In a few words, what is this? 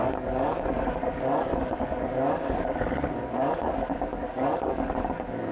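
car exhaust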